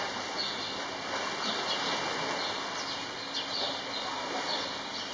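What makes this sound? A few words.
bird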